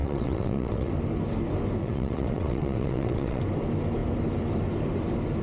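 Claas Lexion 8800 combine harvester running steadily while harvesting corn: a loud, even drone of engine and threshing machinery that does not rise or fall.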